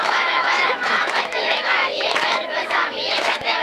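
A group of children and adults chanting a Tamil folk-game rhyme together, loud and continuous, many voices at once.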